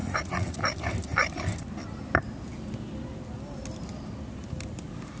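A dog barking in a quick series of short yaps, about three a second, that stops about one and a half seconds in. A single sharp knock follows about a second later.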